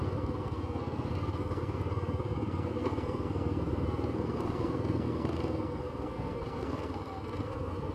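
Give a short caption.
Yamaha FZ25 motorcycle's single-cylinder engine running steadily as the bike rides along a street, heard from the rider's seat.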